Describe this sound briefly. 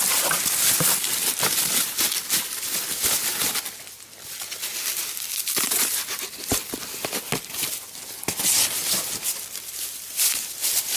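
Litter being picked up and handled: irregular crinkling and rustling of plastic.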